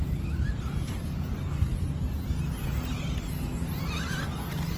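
Electric radio-controlled touring cars whining faintly as they run around the track, the pitch gliding up and down as they speed up and slow down, over a steady low rumble.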